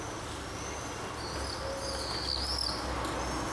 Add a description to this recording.
Raw field recording made from an open window. The sound of the rain, birds, neighbours, and also sounds from the interior of the house. Recorded using a Zoom H2n placed on the ledge of the window.